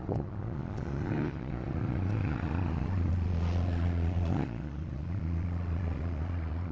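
A motor vehicle engine running with a low, steady hum that grows louder through the middle and drops off suddenly about four and a half seconds in.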